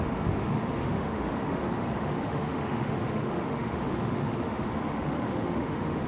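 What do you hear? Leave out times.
Steady city traffic noise, even and unbroken, with a faint high pulsing buzz over it. No thunder is heard.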